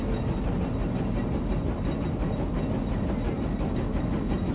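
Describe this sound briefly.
The 150 Case steam traction engine on the move: a steady, loud mechanical rumble and clatter of the engine and gearing as its giant riveted steel drive wheel rolls over the ground.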